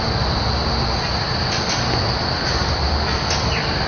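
Crickets trilling steadily and faintly, one unbroken high trill, over a low background rumble.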